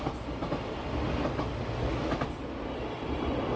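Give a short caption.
Yellow diesel multiple unit passing close by, engine rumbling and wheels clattering.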